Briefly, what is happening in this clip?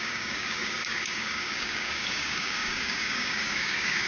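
A steady hissing rush.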